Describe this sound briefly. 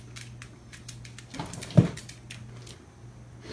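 A kitten's paws and claws ticking and scuffing on cardboard and a wooden floor as it plays.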